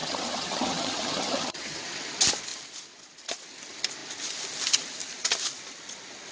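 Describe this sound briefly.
Shallow rocky stream running steadily.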